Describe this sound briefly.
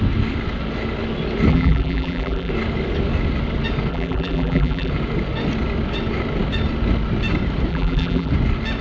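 Wind buffeting a GoPro 7's microphone and tyres rolling on asphalt while cycling steadily along a cycle path.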